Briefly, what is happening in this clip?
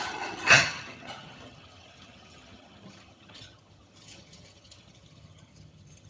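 Kitchen dishes and cookware clattering.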